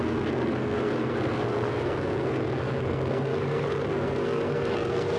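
Racing speedboat engines running at speed across the water, a steady, loud sound whose pitch creeps up slightly in the second half.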